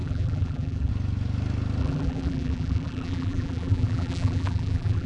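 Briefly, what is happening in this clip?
Car engine running steadily under way, heard from inside the cabin.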